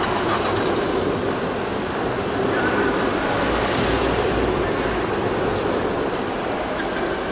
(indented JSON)
{
  "title": "Deutz, Köln, station - historic station hall",
  "date": "2012-03-10 18:00:00",
  "description": "Köln Deutz train station, historic station hall ambience\n(tech note: sony pcm d50, builtin mics 120°)",
  "latitude": "50.94",
  "longitude": "6.97",
  "altitude": "47",
  "timezone": "Europe/Berlin"
}